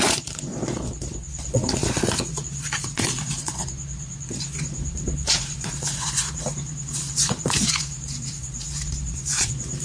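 Pokémon trading cards being handled and flipped through one by one: soft, scattered flicks and slides of card stock, with a short crinkle of the foil booster wrapper at the start.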